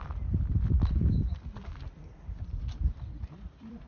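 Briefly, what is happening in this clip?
Footsteps of a person walking outdoors.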